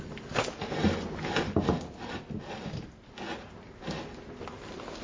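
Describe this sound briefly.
Irregular scraping and rubbing strokes with short knocks, as a sailboat's propeller shaft is worked back out through its stern tube.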